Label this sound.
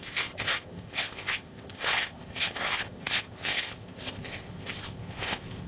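trowel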